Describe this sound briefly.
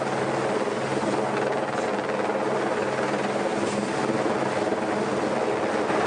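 Helicopter hovering with a Heli-Saw tree-trimming saw slung beneath it, its rotor and engine running steadily as a continuous hum.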